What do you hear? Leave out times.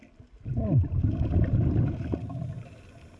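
Scuba diver's regulator breathing underwater.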